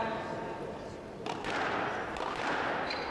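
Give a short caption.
Squash ball struck by racket and hitting the court walls.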